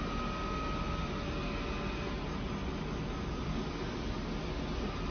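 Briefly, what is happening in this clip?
Scania K230UB bus drivetrain heard through an open floor hatch: the ZF Ecomat IV 6HP504C automatic gearbox and 9.3-litre Scania DC09 engine running under way. The engine's low, steady noise is overlaid by a faint gear whine that fades in and out several times.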